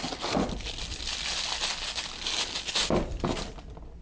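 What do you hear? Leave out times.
Tissue paper crinkling and rustling as small plastic figures are unwrapped by hand, with a few sharp knocks along the way.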